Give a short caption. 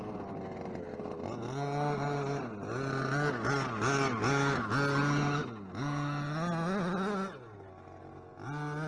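Ported 32cc Zenoah G320 two-stroke engine of a fifth-scale RC monster truck being worked hard in repeated throttle bursts. Its pitch rises and falls with each burst and drops back in short lulls between them.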